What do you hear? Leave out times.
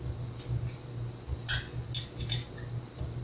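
A few faint clicks from a small tool working at the bridge of a Fender Precision Bass while a string saddle is adjusted.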